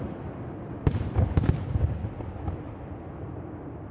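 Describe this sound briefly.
Aerial firework shells bursting in a continuous barrage.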